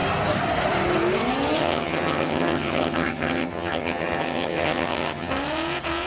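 Two drift cars sliding in tandem. Their engines rev up again and again at high revs while the tyres squeal.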